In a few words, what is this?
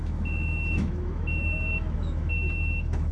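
tram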